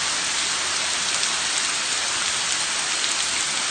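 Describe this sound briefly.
Heavy typhoon rain pouring steadily.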